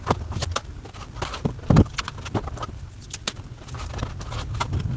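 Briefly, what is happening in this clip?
Scattered light clicks and taps of foam board and tools being handled on a cutting mat.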